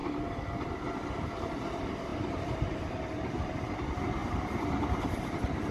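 Sydney Trains double-deck electric passenger train passing, wheels running on the rails with a steady high whine held over the rumble. It grows a little louder toward the end.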